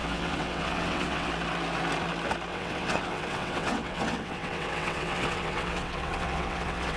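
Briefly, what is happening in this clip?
Homemade gold-prospecting shaker box running: a steady mechanical hum under the hiss of water spraying from a PVC spray bar onto the perforated deck.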